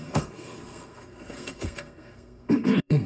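A knife slitting the packing tape on a cardboard shipping box, with short scrapes and cracks of tape and cardboard; the loudest is a cluster of cracks about three seconds in.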